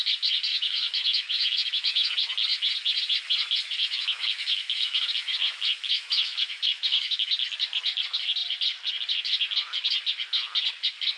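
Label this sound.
egret chicks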